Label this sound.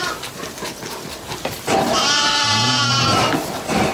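lamb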